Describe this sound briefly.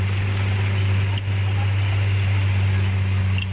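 Light dump truck's diesel engine running at a steady pitch while the hydraulic hoist holds the bed tipped and its load of soil slides out.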